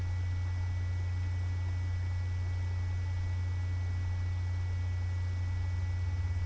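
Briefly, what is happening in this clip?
Steady low electrical hum with a thin high whine and an even hiss, unchanging throughout; no other sound.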